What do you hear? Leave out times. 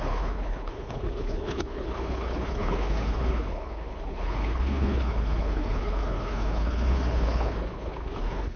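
Car engine revving hard while the wheels spin in deep mud: the car is stuck and the tyres cannot get any grip.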